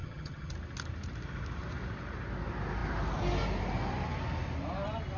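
Road traffic passing close by, a steady rumble that swells as a vehicle goes past about two and a half to three and a half seconds in.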